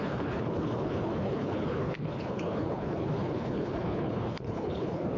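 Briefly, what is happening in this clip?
Steady rushing roar of wind buffeting the microphone.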